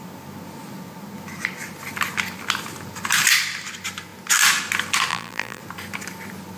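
Slide of a KWA/Umarex H&K USP Compact gas blowback airsoft pistol being racked by hand: a run of small clicks, then two sharp clacks about a second apart as the slide is pulled back and let go.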